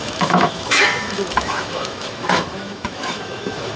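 Kitchen knife and metal spatula knocking and clattering on a wooden cutting board as a green-onion pancake is cut and its pieces lifted off. A few sharp knocks, one with a brief metallic ring about a second in, and the loudest knock about two and a half seconds in.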